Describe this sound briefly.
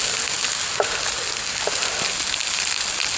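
A knife cutting hedgehog mushrooms on a wooden board, with sharp clicks of the blade against the board over faint sizzling.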